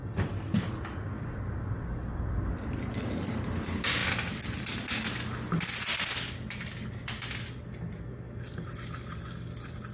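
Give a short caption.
Rock salt being measured out and poured into a jar of shrimp.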